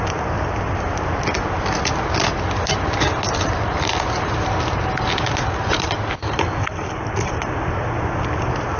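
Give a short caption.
North American beaver gnawing bark off a large tree trunk with its teeth: irregular sharp cracks and snaps of bark and wood, sometimes in quick clusters, over a steady low hum.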